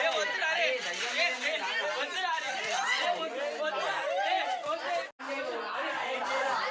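Several young men talking over one another in an excited, overlapping chatter. The sound cuts out for an instant about three-quarters of the way through, then the chatter resumes.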